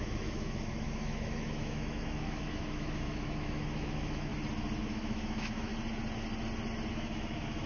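A vehicle engine idling: a steady low hum with a few constant tones, one of which drops out about halfway through.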